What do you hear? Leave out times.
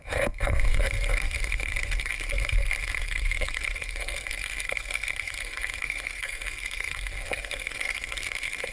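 Underwater ambience heard through a submerged camera: a steady hiss with a fine crackle of many small clicks.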